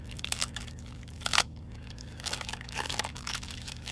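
Clear cellophane sleeve around a sticker kit crinkling as it is handled: scattered sharp crackles, the loudest about one and a half seconds in, with a busier run of crackles near the end.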